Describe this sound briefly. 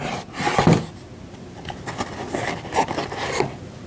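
Cardboard packaging for a stock CPU cooler being handled close to the microphone: scattered clicks and knocks.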